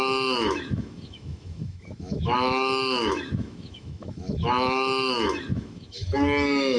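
A cow mooing four times, each moo under a second long and about two seconds apart, the pitch dropping at the end of each call.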